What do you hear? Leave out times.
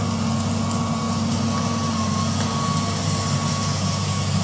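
Diesel engine of a tracked excavator running steadily under load, with a high, slightly wavering whine over the low hum.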